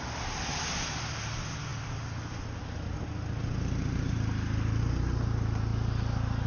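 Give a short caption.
A car running.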